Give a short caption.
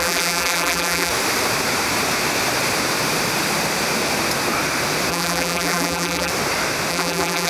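Steady rush of a fast, muddy creek pouring over rapids and falls.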